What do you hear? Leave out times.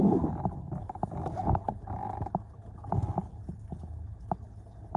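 A dog snuffling and sniffing around in the footwell.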